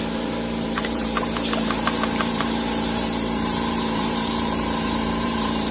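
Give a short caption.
Small airbrush compressors running with a steady hum, under the hiss of airbrushes spraying paint.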